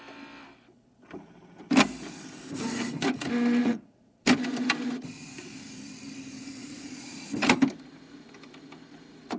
Sound effects > Objects / House appliances
printing homework on Canon Pixma TR4720
Printing an 8 page Homework assignment on the Canon TR4720 printer. Doublesided printing was enabled, creating a different sound. In all, 4 pieces of paper were printed. To get this sound, my printer expert friend placed two small microphones inside the printer facing away from each other. Please do not attempt this yourself. I had a technician assist me in getting these recordings. Thank you.
Canon, TR4720, Canon-Pixma, computer, printer, office, Ink-jet, robotic